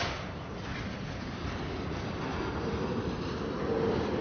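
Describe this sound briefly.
Canadian Pacific double-stack intermodal freight cars rolling past, a steady rumble of steel wheels on rail with scattered clicks and clatter as the wheels cross the rail joints and crossing.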